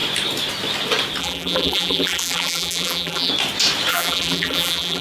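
Dinner-table sounds without talk: scattered small clicks and taps of chopsticks, cups and crayfish shells being peeled.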